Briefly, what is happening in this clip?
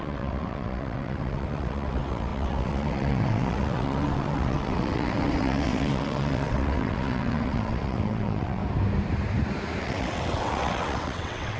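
City road traffic.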